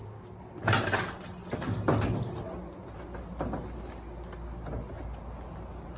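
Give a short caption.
Cordless drill driving screws into a dryer's sheet-metal top panel in short bursts.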